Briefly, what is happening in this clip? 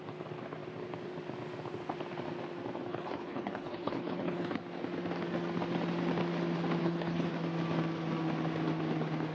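High-powered outboard motors of bass boats running at speed on plane, a steady loud drone whose pitch steps up and down as boats pass one after another.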